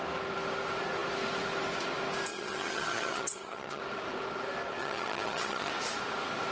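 Steady car-assembly-line machinery noise: a constant mechanical drone with a steady hum, briefly dipping twice around the middle.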